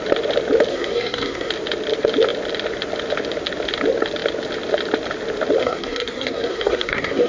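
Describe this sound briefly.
Underwater sound picked up by an action camera in its waterproof housing: a steady muffled hiss of moving water with frequent small, irregular crackling clicks and taps.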